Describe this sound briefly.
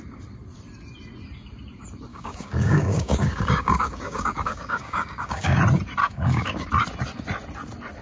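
Husky and wolf-dog pups play-wrestling: panting and play-growling in irregular bursts.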